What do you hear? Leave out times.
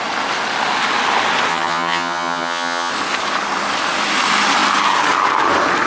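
Road traffic noise.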